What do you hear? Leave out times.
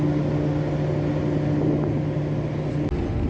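Passenger ferry under way: steady low engine drone with a broad rushing noise.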